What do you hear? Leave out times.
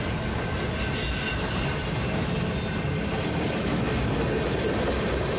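A freight train's cars (autoracks, boxcars and tank cars) rolling steadily past, their steel wheels rumbling and clacking on the rails with a faint wheel squeal.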